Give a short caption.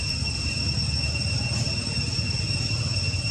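Steady low rumble with a constant high-pitched whine over it.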